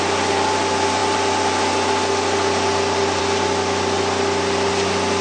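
A machine running steadily: a hiss of moving air with a low hum and two steady whining tones. None of it changes.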